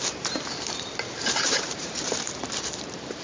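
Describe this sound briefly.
Mora knife blade set through a branch and drawn two-handed along a wooden stick like a drawknife, shaving off long curls in repeated rasping strokes.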